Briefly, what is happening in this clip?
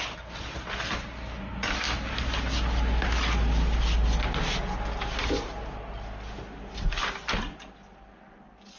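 Water poured from a plastic watering can into a plastic bucket of instant mortar, with several sharp knocks of handling.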